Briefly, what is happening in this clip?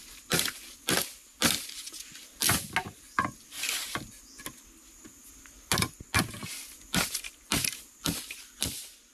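Machete blade chopping into green bamboo poles in quick runs of sharp, separate strikes, with short pauses between the runs.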